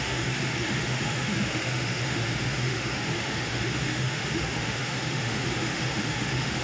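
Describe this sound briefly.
TIG welding arc burning along an oily steel plate, a steady hiss and buzz with a constant low hum. The cutting-oil contamination makes the puddle fight and the arc flutter.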